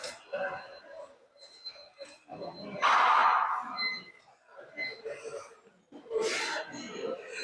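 A man exhaling hard with effort while doing rope cable curls, two loud breaths about two and a half and six seconds in.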